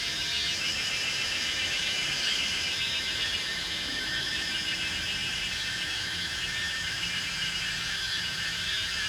林頭坑, 桃米里 - Cicada sounds
Cicada sounds
Zoom H2n MS+XY
Nantou County, Puli Township, 桃米巷52-12號, 16 May, ~16:00